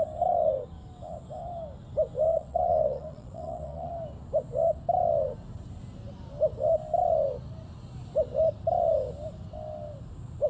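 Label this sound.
dove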